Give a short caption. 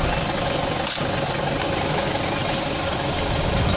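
Vehicle engine idling faintly with a steady hum, and a couple of brief soft clicks.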